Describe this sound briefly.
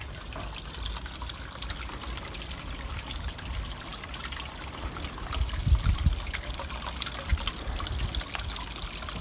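A steady trickle of running water, like a small garden water feature.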